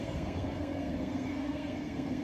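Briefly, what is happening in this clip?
Automatic car wash running.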